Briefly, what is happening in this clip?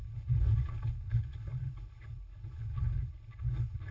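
Smaragd keelboat under sail: a loud, gusting low rumble of wind and water on the boat.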